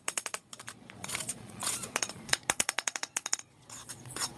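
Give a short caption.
Steel trowel tapping bricks down into wet mortar in quick runs of many light taps, bedding each brick in place.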